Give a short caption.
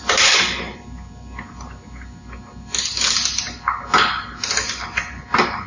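Hand tools working on the metal frame and adjuster of a rubber track unit.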